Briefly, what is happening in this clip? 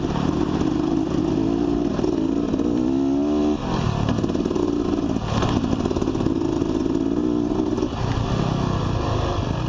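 Dirt bike engine running close under the handlebar-mounted camera while riding a rough trail, its revs rising and falling with the throttle, with knocks and rattles as the bike goes over rocks.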